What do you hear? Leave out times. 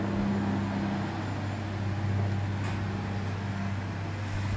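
A steady low mechanical hum.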